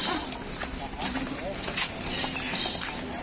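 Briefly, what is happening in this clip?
Footsteps at a walking pace on a concrete street.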